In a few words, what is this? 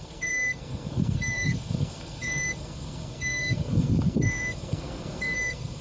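car beeper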